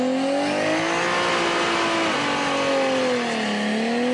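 Toyota Supra's engine held at high revs during a burnout, its pitch wandering up and down as the throttle is worked, over the noise of the spinning rear tyres.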